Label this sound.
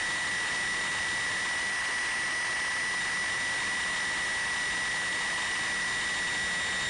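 toolpost grinder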